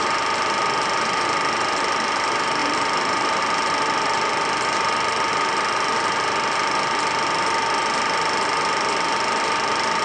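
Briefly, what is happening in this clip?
Film projector running: a steady mechanical whirr and hiss with a constant high whine, unchanging through the picture cuts.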